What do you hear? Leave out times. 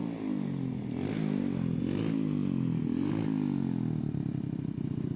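Go-kart's small engine revving up and down several times as the kart drives past close by.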